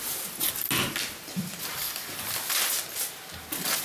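Cardboard cards being handled, with two sharp taps, about a second in and nearly three seconds in, and a few fainter ticks.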